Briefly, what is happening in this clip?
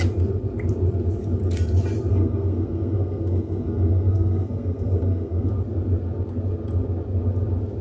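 Electric potter's wheel motor running with a steady low hum while a jug is thrown.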